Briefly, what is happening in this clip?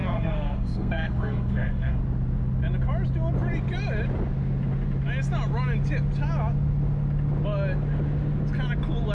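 1967 Chevrolet Caprice's engine and road noise heard from inside the cabin while driving: a steady drone whose pitch climbs slowly as the car gathers speed.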